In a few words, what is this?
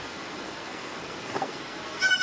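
goat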